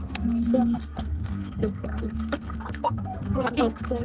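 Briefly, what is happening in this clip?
Bubble wrap crinkling and rustling as it is cut with a knife and pulled open by hand, in irregular short crackles, over background voices and a low steady hum.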